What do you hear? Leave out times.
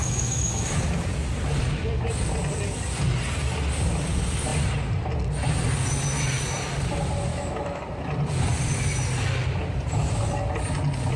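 Mirage volcano show's eruption effects: a loud, deep, steady rumble with repeated surges of rushing noise as flame jets over the lagoon fire balls of fire.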